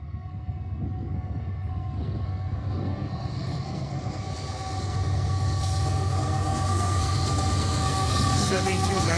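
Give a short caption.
Approaching Union Pacific freight train led by several diesel locomotives.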